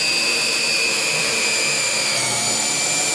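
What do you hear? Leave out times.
Cordless drill-driver running steadily as it drives a long SPAX washer-head wood screw into a wooden block.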